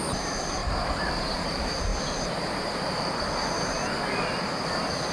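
Insects calling at dusk: a steady high-pitched trill throughout, with a second, higher call that comes in for about half a second roughly every one and a half seconds, over a steady hiss of outdoor background noise.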